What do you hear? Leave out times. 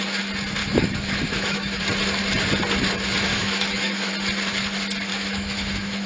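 A steady low machine hum with a few knocks.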